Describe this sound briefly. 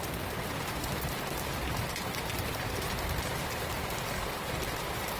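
Shallow running water flowing and splashing over stones and leaf litter: a steady rushing hiss with many small splashes and drips.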